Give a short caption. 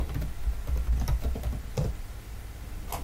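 Typing on a computer keyboard: a run of irregular key clicks.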